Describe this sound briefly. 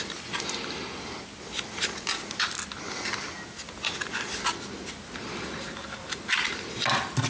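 Parts of a disassembled remote control being handled and set down: sharp clicks and knocks of the hard plastic case, circuit board and rubber keypad.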